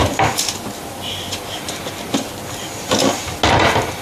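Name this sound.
cupboard door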